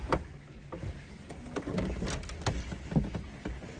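Loose wiring being handled by hand: a few scattered small clicks and rattles as wires and crimped spade connectors are sorted through.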